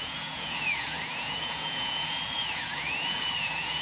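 High-speed dental handpiece with a round bur whining as it cuts the distal pit of a model premolar tooth. The whine sags sharply in pitch twice as the bur bites under load, then climbs back.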